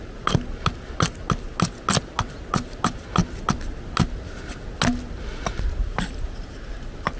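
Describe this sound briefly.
Small hatchet knocking into a stick of green European hornbeam on a wooden block, shaping a spatula blank.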